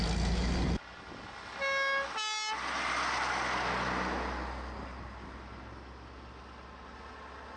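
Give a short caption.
Vintage trucks' diesel engines running loudly as they pull away one after another.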